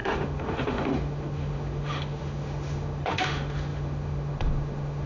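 Hard plastic clicks and knocks from handling a canister vacuum cleaner, its hose connector being fitted into the body and the plastic tube parts knocking. There are several sharp clicks, the loudest right at the start and about three seconds in.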